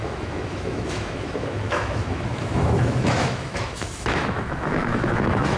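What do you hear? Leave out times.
Five-pin bowling alley sounds.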